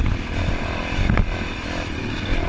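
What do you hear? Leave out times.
Dirt bike engine running hard while ridden over a rough dirt track, revs swelling and dropping as the rider accelerates and backs off, heard from a camera mounted on the moving bike, with frequent knocks and rattles over the bumps.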